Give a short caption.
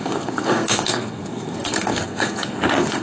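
Stiff clear plastic clamshell packaging and its cardboard insert being handled and pried open.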